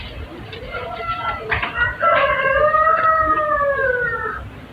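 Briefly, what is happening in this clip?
A faint distant animal call.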